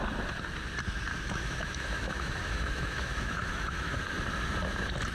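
Creek water pouring and churning right against the microphone: a loud, steady rush with a low rumble and a few sharp clicks.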